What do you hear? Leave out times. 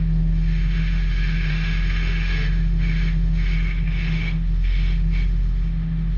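Demolition derby pickup's engine running loud inside the stripped cab, with the revs rising and falling.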